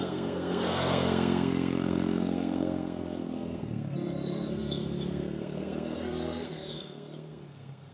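A motor vehicle's engine passing close by, loudest about one and a half seconds in and fading away over the last few seconds. Birds chirp a few times.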